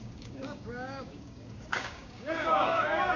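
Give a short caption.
Slowpitch softball bat striking the ball for a high fly ball.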